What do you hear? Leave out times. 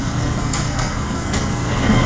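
Steady low hum of a commercial kitchen's exhaust hood and gas range.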